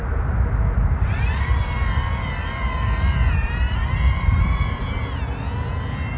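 Kai Deng K130 mini egg quadcopter's small motors whining in flight, the whine coming in about a second in and its pitch wavering and dipping as the throttle changes, over a low wind rumble on the microphone.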